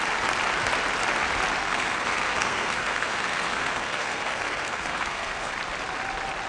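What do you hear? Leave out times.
Concert audience applauding, with cheers rising over the clapping.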